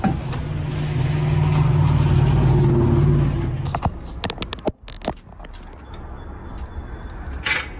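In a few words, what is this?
vehicle engine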